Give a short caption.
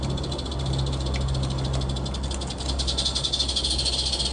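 Roundhouse Dylan live steam model locomotive running, its exhaust a fast, even stream of hissing chuffs.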